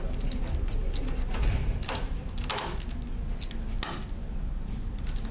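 Small screwdriver driving the tiny screws of an HP Mini 5103 netbook's hard drive housing: irregular clicks and scrapes of metal on metal and plastic, a few sharper clicks among them.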